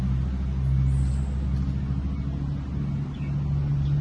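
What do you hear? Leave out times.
A low engine rumble with a steady hum, like a motor vehicle running.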